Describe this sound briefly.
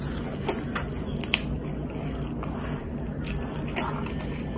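A person eating fries, chewing close to the microphone.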